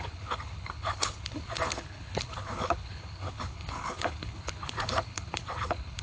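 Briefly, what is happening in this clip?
Carbon-steel bushcraft knife (LT Wright Bushcrafter HC) carving a dry wooden bow drill spindle: irregular sharp snicks as the blade bites into and shaves the wood.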